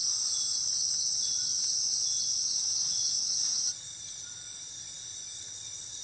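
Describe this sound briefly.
Dense night chorus of crickets and other insects, a steady high shrill.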